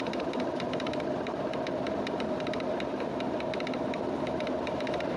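Wood fire crackling inside a glass-fronted fireplace insert: irregular sharp pops and snaps over a steady whirring hum, picked up by a camera's built-in microphone.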